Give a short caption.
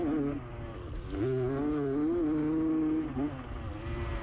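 The two-stroke engine of a 2011 KTM 250 EXC dirt bike running hard over sand, its revs climbing and falling again and again as the throttle is opened and closed through the gears.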